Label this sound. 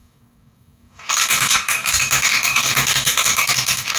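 toy car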